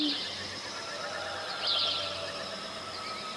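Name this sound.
bird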